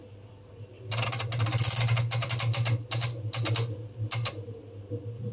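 Stepper motor and gear train of a 1970 Mettler TM15 temperature display turning its mechanical counter wheels. A fast run of clicks over a low motor hum lasts about two seconds, then a few separate clicks as the counter advances and settles.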